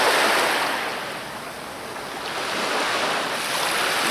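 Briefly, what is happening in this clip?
Black Sea surf.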